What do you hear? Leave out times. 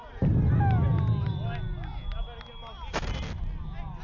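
Players and onlookers shouting and cheering over a touchdown.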